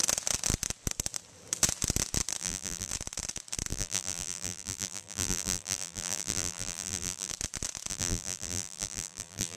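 Ground fountain firework spraying sparks with a hiss and dense, rapid crackling, easing off briefly about a second in.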